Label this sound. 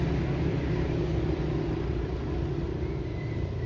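road traffic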